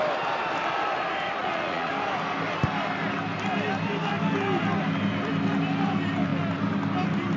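Football stadium crowd and players' voices just after a goal: many overlapping shouts and calls. A sharp thud comes about two and a half seconds in, and a low steady hum joins from then on.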